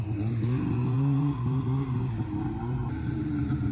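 Two-stroke snowmobile engine running at idle, its pitch wavering slightly up and down.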